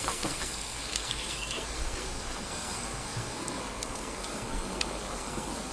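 Wood fire burning in a wood-fired pizza oven: a steady soft hiss with a few faint crackles.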